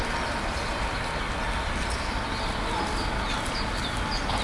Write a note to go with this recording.
street in front of Hufeland school, only a few pupils around, the sound of a gong, (Sony PCM D50, DPA4060)